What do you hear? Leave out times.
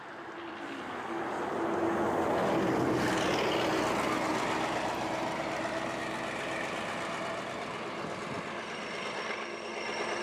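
Road traffic.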